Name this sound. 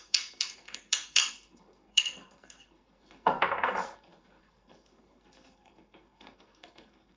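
glass bowl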